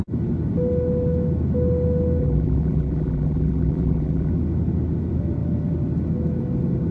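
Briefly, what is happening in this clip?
Steady low rumble of a jet airliner's engines and airflow heard from inside the cabin, with a faint steady whine on top.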